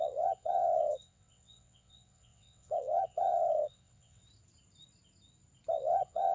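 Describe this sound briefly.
Spotted dove cooing.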